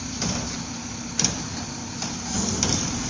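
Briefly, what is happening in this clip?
Garbage truck engine running steadily as the truck moves off up the street, with a few short knocks and clatters.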